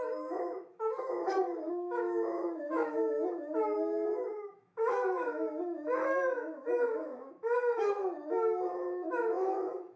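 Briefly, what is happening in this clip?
Two basset hounds howling together, their long wavering bays overlapping.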